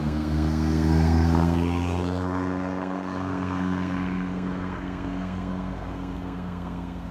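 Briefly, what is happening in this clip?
Heavy diesel truck engines.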